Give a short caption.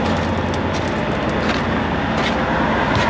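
Semi truck's diesel engine idling with a steady low hum.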